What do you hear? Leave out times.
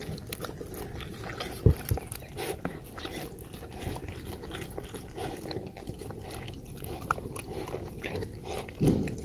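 Dog eating cooked rice from a plastic bowl up close: steady chewing and wet mouth clicks.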